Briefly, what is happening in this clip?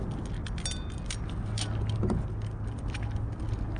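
Cat chewing dry kibble from a stainless steel dish: irregular crunches and sharp little clicks of kibble and teeth against the metal.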